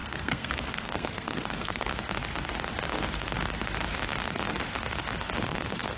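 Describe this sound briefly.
Rain falling close to the microphone.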